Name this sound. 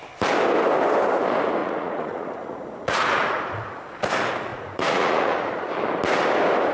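roman candle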